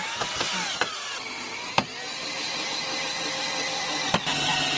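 Cordless drill driving a long wood screw into a board, its motor whine bending up and down in pitch at first as the trigger is worked, then running steadily. Two sharp clicks break in, about two seconds in and near the end.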